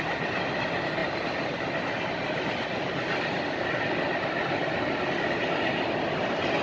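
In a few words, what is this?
freight train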